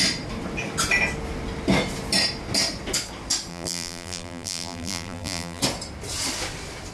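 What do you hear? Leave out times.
Dishes and cutlery clinking and knocking.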